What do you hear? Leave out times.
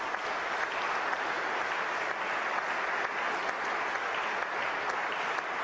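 Audience applauding.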